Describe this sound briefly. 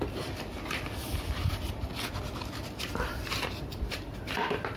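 Paper and thin card handled by hand: a card packet opened and folded paper leaflets pulled out and leafed through, giving scattered rustles, taps and short crackles.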